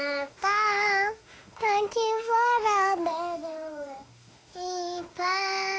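A small girl singing in several short, high-pitched phrases with brief pauses, her voice close to the microphone.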